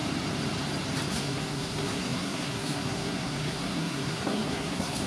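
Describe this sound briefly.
Steady background noise: a low hum under an even hiss, with a few faint clicks.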